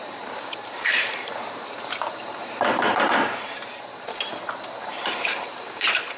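A metal utensil clinking and knocking against a stainless steel saucepan. Single knocks are scattered through, with a quick cluster of clatter about two and a half seconds in.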